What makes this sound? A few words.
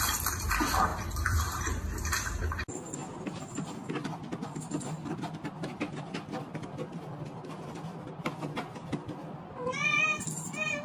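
cat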